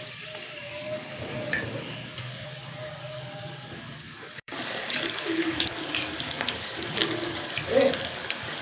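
Potato slices frying in hot ghee in a small pan: a soft sizzling hiss that turns denser about halfway through, with many small sharp crackles.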